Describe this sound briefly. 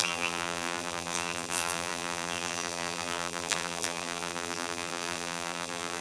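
Outdoor ambience.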